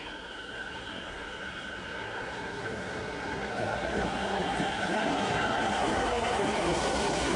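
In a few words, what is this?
train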